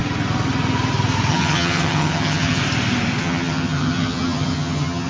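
Steady outdoor background noise, a low rumble with a broad hiss, that swells a little about a second in and fades again.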